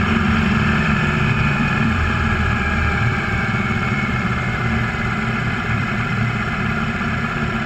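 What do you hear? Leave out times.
Engine of a road vehicle running at speed, heard from on board, with steady road and wind noise underneath.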